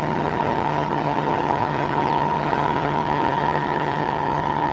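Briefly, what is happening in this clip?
SMRT North-South Line MRT train running past on the track.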